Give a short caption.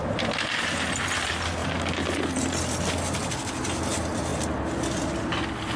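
A hammer strikes a steel tapping rod as it is driven into the slag tap hole at the base of an iron-smelting shaft furnace, opening it so molten slag runs out. The strikes come as repeated sharp knocks over a steady rushing background.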